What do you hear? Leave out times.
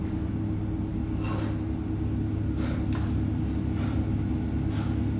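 A steady low hum.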